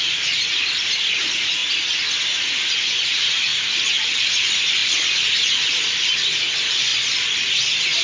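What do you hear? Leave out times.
Evening chorus of a large flock of birds in the trees, many calling at once: a dense, continuous high-pitched chatter of overlapping chirps at a steady level.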